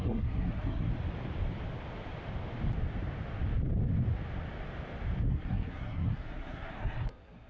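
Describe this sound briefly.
Wind buffeting the AKASO Brave 7 action camera's microphone in loud, gusting rumbles.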